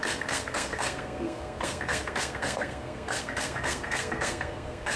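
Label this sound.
spray bottle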